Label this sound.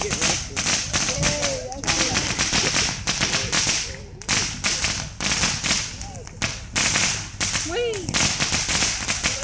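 firework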